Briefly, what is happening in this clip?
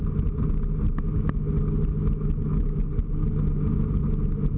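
A 2008 Sea-Doo RXT personal watercraft's supercharged Rotax 4-TEC four-stroke engine running at a steady cruise, its drone holding an even pitch, under the rush of wind and choppy water.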